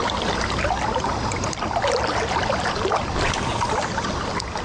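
Shallow creek water running, with many small splashes.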